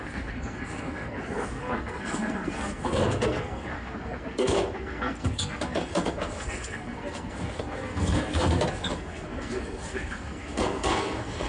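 Scattered knocks and clatter of feed and water bowls being handled and set down at rabbit hutches. The sharpest knock comes about four and a half seconds in, with a dull thump a few seconds later and a couple more knocks near the end.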